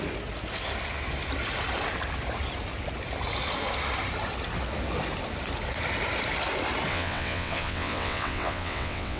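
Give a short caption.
Wind buffeting the phone's microphone over a steady rush of river water at the bank.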